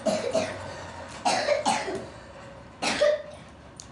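A person coughing in short, sharp bouts, three times over about three seconds, the middle bout a double cough.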